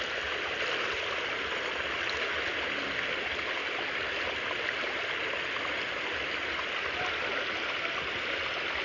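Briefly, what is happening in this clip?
Shallow creek water rushing steadily.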